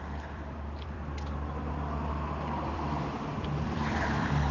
Sound effects > Vehicles
Busy traffic on an asphalt road approx. 20 meters away, including one car with a distinctive deep audible engine sound. Recorded near an urban highway in near-zero temperature, using the default device microphone of a Samsung Galaxy S20+.